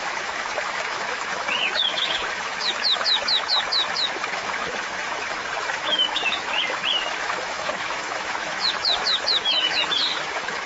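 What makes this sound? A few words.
stream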